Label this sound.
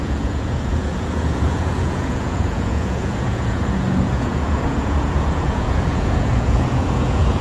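vehicle engine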